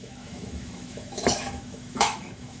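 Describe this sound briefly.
A metal spoon scrapes and knocks against a frying pan as dry, crumbly besan zunka is stirred and turned over.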